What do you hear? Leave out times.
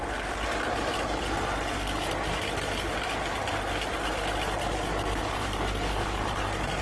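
HO-scale model train running, picked up close by a camcorder riding on one of its wagons.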